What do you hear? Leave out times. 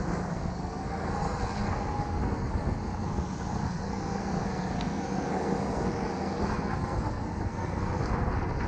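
Go-kart motor running flat out on the kart being driven, its pitch rising and falling again and again as it speeds up and slows.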